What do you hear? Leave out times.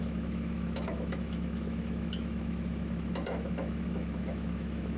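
Tracked snowblower's engine idling steadily.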